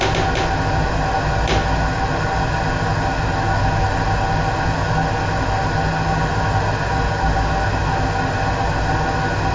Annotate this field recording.
water flowing in the pipe feeding the radiator. two superlux cardioid mics pushed against the pipe.